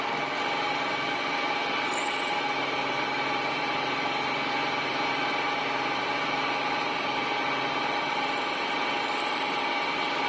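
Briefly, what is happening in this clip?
Vertical milling machine running a 3/16-inch end mill through a small metal part to mill a slot: a steady whine at several fixed pitches over a cutting hiss.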